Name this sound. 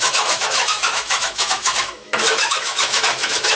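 sanding block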